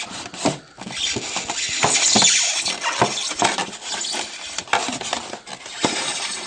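Utility knife blade scraping along the cut edge of a styrofoam cooler lid, cutting a shallow lip into the foam: an uneven scratching with many sharp clicks and crackles.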